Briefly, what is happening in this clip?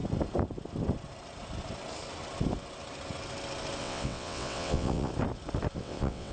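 2010 Scion tC's 2.4-litre four-cylinder engine idling under the open hood, heavily buffeted by wind noise on the microphone that comes and goes in gusts.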